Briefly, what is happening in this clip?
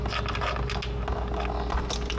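Ratchet with a T45 Torx bit clicking and clinking in quick irregular strokes as the oil drain plug is unscrewed from the oil pan.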